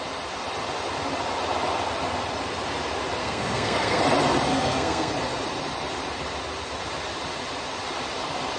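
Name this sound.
train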